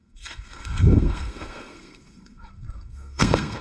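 Two gunshots fired in quick succession at a launched pigeon, a miss, near the end, after a muffled rush of sound about a second in.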